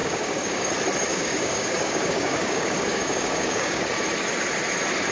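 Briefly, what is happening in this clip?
Helicopter rotor and engine running loud and steady, heard from inside the cabin, with a steady high whine over the noise.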